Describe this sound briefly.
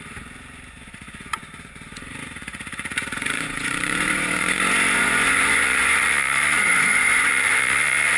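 Yamaha WR450F single-cylinder four-stroke enduro engine with an Akrapovič exhaust, heard from a camera on the bike, running under way with revs rising and falling.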